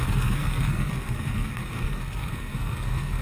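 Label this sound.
motorcycle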